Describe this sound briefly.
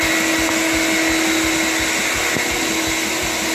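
Canister shop vacuum running steadily with an even whooshing hum as the sanded hardwood floor is vacuumed clean before the sealer coat.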